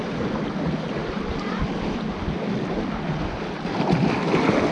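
Small sea waves washing and splashing over rocks at the water's edge, heard close up with the microphone just at the surface, swelling louder a little past three and a half seconds in.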